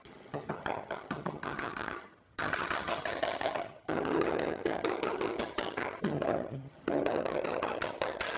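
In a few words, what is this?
hammer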